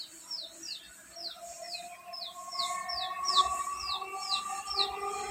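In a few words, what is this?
bird, train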